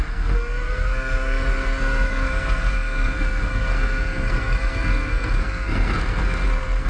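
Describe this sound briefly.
Snowmobile engine running under way.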